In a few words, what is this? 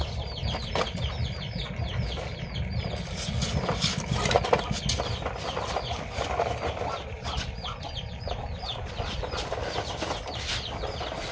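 bird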